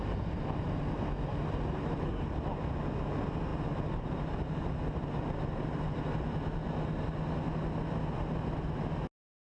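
Kawasaki Z800's inline-four engine running steadily at cruising speed, with wind and road noise. The sound cuts off suddenly near the end.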